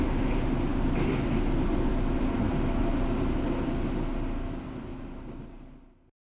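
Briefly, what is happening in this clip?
Cabin noise of a moving electric commuter train: steady wheel-on-rail rumble under a constant low hum.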